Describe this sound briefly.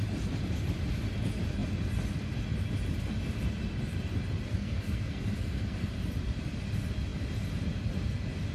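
Empty Norfolk Southern coal hopper cars rolling steadily past: a continuous rumble of steel wheels on the rails.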